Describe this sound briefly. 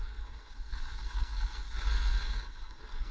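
Wind buffeting the action camera's microphone during a fast descent on snow, a heavy steady rumble.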